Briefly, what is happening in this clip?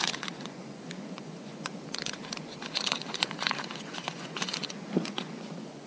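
Hands handling small fishing tackle close to the microphone: a plastic packet crinkling and small plastic floats and parts clicking and tapping.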